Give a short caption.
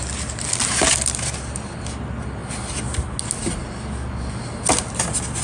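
Handling noise of plastic model kit parts.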